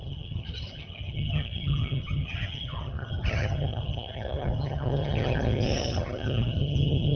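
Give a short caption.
Bush ambience: a steady high insect drone, scattered short bird chirps and calls, and an uneven low rumble underneath.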